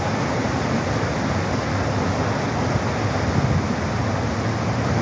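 Rushing whitewater of a mountain creek tumbling over boulders close by, a steady, even rush of water.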